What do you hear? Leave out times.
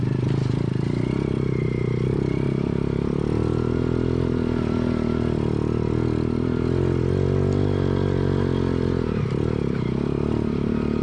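Underbone motorcycle engine running steadily, its pitch rising and falling slightly with the throttle.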